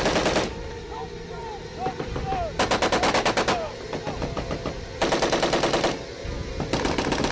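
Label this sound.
machine gun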